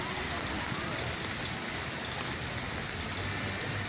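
Rain falling steadily on a flooded street, an even hiss of rain on water and pavement.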